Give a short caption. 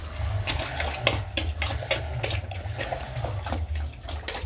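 Large pig eating wet slop from a trough: a continuous run of quick wet smacks, slurps and chewing clicks.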